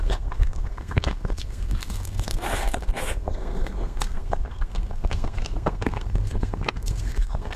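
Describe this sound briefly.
Biting and chewing of a cream puff with a crisp, crumbly crust: many sharp crunching crackles throughout, over a steady low hum.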